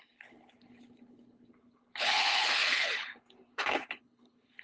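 Small Ryobi 4-volt cordless screwdriver with a drill bit running for about a second, boring a hole in a dried egg gourd; the motor's whine holds and then drops as it stops. A single sharp knock follows.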